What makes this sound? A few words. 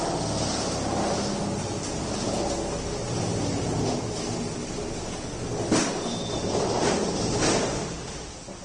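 machinery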